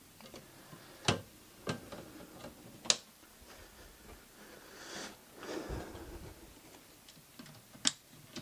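Handling noises: five sharp clicks and knocks spread out, with a rustle and a dull thump about two thirds of the way in.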